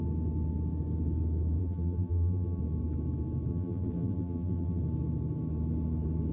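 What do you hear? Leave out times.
Cabin noise of an airliner on final approach with its landing gear down: a loud, steady rumble of engines and airflow with a steady high whine over it.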